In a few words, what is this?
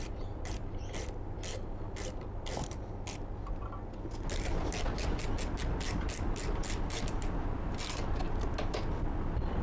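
ratchet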